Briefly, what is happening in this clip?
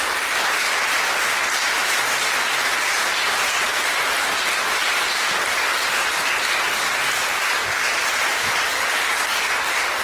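Audience applauding.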